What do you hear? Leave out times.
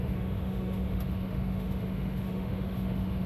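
Airliner cabin noise while taxiing: a steady low rumble with a constant drone from the engines and cabin air.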